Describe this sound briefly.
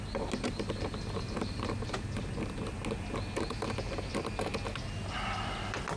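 Plastic engine cover being removed by hand: scattered small clicks and rattles as its fastener caps are undone.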